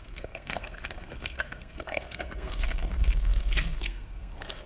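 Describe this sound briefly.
Close-miked eating of creamy Alfredo spaghetti: wet chewing, slurping and sticky mouth clicks.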